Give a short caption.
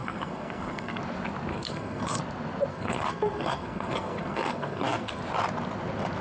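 Close-miked chewing of a mouthful of fish curry and rice.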